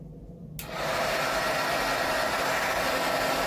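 A heat gun switched on with a click about a second in, then blowing steadily, heating vinyl wrap to soften it for stretching.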